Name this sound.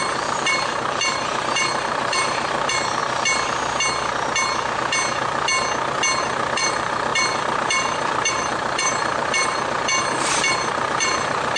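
level crossing bell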